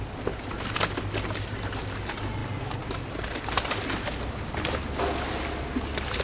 Soundscapes > Urban
Venise Gondola Lapping water
Small waves create splashes against gondolas, on a shore of Venice near San Marco's Square, Venice, Venice, winter 2025 in the morning. The evergoing shuttles make some low rumble in the background. AB omni stereo, recorded with 2 x EM272 Micbooster microphones & Tascam FR-AV2